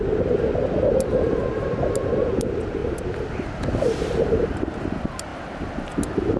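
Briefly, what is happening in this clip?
Wind buffeting the camera's microphone: a loud, uneven rumble that rises and falls in gusts.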